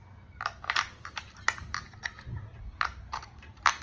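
Handling clicks and taps as a AAA battery is picked up and fitted into the plastic battery compartment of a wireless meat thermometer's handheld unit: about ten sharp, irregular clicks.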